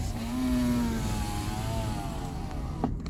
Sound effects > Vehicles
VEHWndw-Samsung Galaxy Smartphone Car, Electric Window, Down Nicholas Judy TDC
An electric car window going down.
car, down, electric, Phone-recording, window